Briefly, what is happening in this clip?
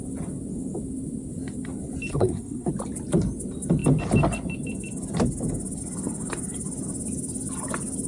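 Irregular knocks, thumps and scrapes of a paddle and reed stems against the plastic hull of a Tucktec folding kayak as it sits in the reeds. Under them run a steady low hum and a high insect buzz.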